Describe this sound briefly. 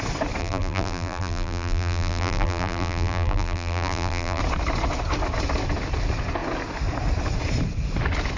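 Wind rushing over the ride camera's microphone and mountain-bike tyres rolling fast over dirt and loose gravel on a downhill run, with frequent clicks and knocks from the bike over bumps.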